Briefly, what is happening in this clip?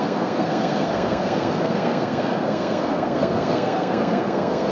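Sulphur fumarole venting steam and volcanic gas.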